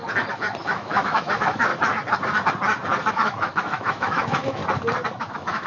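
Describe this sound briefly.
A flock of ducks quacking and chattering: a dense, continuous stream of short overlapping calls.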